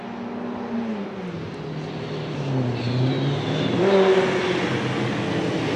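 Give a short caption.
Opel Kadett GT/E rally car's four-cylinder engine revving hard as it approaches, passes close and pulls away, its pitch climbing and dropping back at each gear change.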